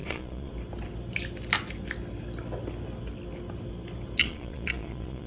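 Close-up chewing and biting on crispy air-fried chicken wings, with scattered sharp crunches of the crisp skin; the loudest crunches come about two seconds and four and a half seconds in.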